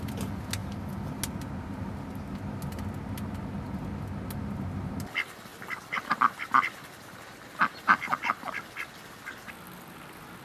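A fire burning in a floor pit oven, a steady low rush with sharp crackles. It stops abruptly about halfway through and domestic ducks quack in a quick run of calls for about four seconds.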